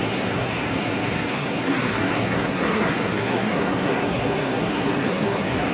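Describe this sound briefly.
Steady, even rushing noise of a working fabrication shop, with no distinct knocks or tones.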